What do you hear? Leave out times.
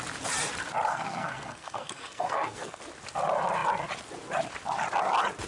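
A dog barking.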